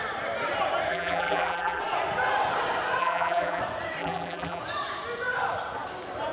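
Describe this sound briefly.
Basketball bouncing on a hardwood gym floor during a game, with voices and shouts from players and spectators echoing in a large gymnasium.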